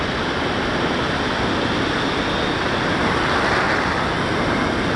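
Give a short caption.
Onboard audio from an FPV model plane in flight.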